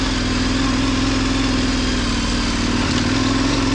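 KTM 1090 Adventure's V-twin engine running steadily as the motorcycle is ridden off-road.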